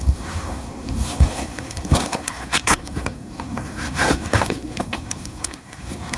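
A cloth wrap rustling and crinkling as it is pulled off a metal blade, with scattered sharp clicks and taps from the handling, the loudest a few in quick succession a little after one and a half seconds in.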